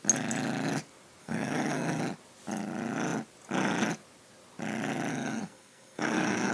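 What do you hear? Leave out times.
Small dog growling possessively over a stuffed toy monkey as a hand tries to pull it away.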